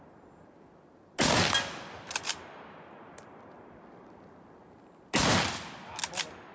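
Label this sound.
rifle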